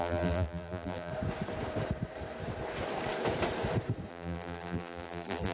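Budapest HÉV suburban electric train running, heard from on board: wheels rattling and clacking over rail joints and points, with a steady whine that fades about three and a half seconds in.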